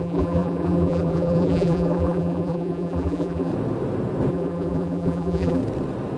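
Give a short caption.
A car driving, heard from inside the cabin: steady engine hum and tyre noise.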